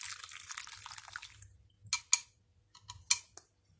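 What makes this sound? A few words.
pouring water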